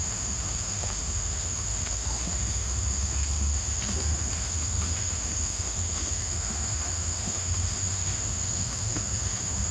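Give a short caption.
Steady insect chorus: a continuous high-pitched drone that holds unbroken throughout, over a low rumble.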